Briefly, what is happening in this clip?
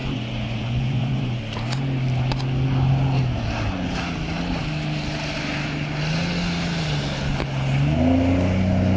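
Jet ski engine running as the craft turns on the water.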